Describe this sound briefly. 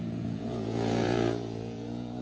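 Racing motorcycles lapping a tight circuit, their engines revving up and falling away through the gears as they pass.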